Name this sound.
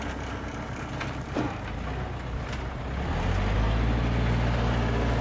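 tractor engine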